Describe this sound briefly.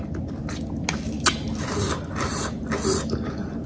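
A person chewing and biting food with wet smacks and crunches, irregular and close.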